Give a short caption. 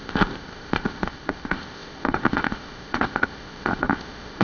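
Irregular crackling and rubbing noise on a handheld action camera's microphone, coming in uneven clusters with a few quieter gaps, over a faint steady high-pitched tone.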